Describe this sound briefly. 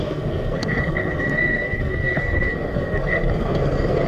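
Custom Coasters International wooden roller coaster train running at speed: a loud, dense rumble and clatter of the wheels over the wooden track.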